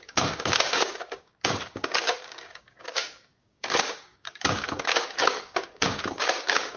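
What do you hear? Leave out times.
Nerf N-Strike Recon CS-6 dart blaster being primed and fired again and again: quick runs of plastic clacks and shots.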